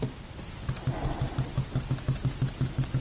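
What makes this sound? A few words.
paint marker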